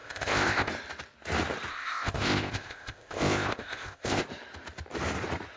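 Footsteps in snow at a steady walking pace, roughly one step a second.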